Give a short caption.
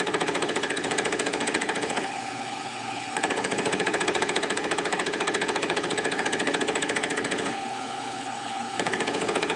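Milling machine running with an offset boring head taking an interrupted cut on a steel drill-rod cam blank.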